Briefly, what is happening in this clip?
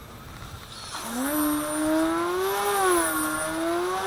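Electric RC airplane on a 5S battery, about 3 kW, making a high-speed pass.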